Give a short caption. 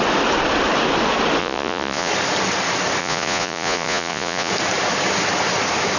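Small mountain creek rushing and splashing over rocks in a steady flow.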